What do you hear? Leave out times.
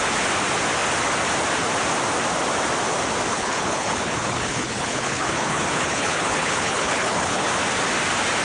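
Heavy wind rush over the microphone of an open track car at speed.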